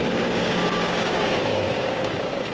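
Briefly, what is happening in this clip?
Toyota Hilux pickup's engine running as it crawls slowly through deep mud.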